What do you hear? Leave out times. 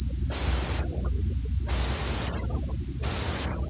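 Pale bell cricket (담색방울벌레) singing at 28 °C.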